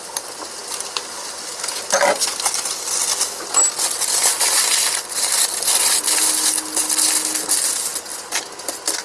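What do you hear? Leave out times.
Aluminium foil crinkling and rustling as it is handled and folded.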